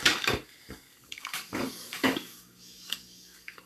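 A few soft crinkles and taps, louder in the first half, as a plastic package is handled and a fork is used to pick the last dried sea grapes out of it.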